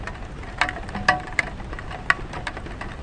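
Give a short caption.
Light rain pattering on a clay tile roof: a steady hiss under a constant, irregular run of drips and small plinks.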